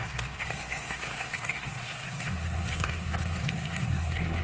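Flour-coated chicken pieces deep-frying in hot oil: a steady sizzle of bubbling oil, dotted with many small crackling pops.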